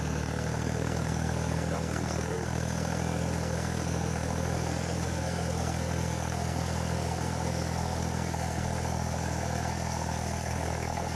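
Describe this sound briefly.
Iseki 3510 small diesel tractor engine running steadily under load as it drags its cage wheels and a levelling board through a flooded paddy.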